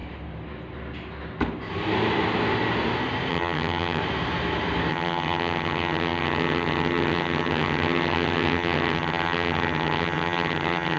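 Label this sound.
screwdriver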